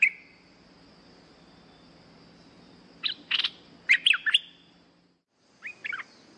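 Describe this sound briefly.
Bulbul singing.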